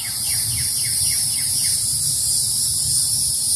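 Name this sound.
cicadas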